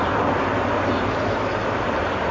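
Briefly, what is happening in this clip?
Steady engine noise with a rushing hiss that begins and cuts off abruptly.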